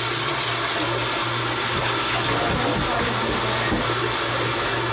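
Kitchen tap running steadily into the sink while dishes are washed, with a few light knocks of dishware about two and a half to three and a half seconds in.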